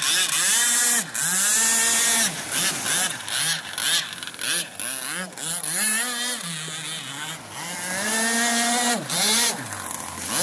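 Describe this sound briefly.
Gas-converted Pro Boat Blackjack 55 RC speedboat's 26cc Zenoah two-stroke engine revving hard, its pitch climbing and dropping again and again as the throttle is blipped on and off, with frequent short crackles over it.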